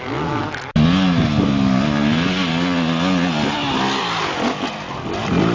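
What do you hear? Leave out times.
Enduro dirt-bike engine revving hard as it passes close by, the pitch rising and falling with the throttle.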